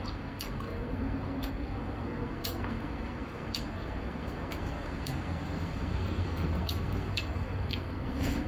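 A person chewing crisp slices of unripe green mango, with scattered sharp clicks from bites and mouth sounds.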